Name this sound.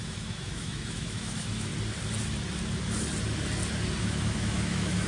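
engine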